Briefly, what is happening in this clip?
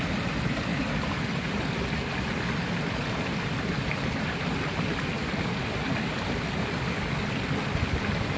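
Small garden waterfall splashing steadily down stepped rocks into a pond, with rain falling on the water's surface.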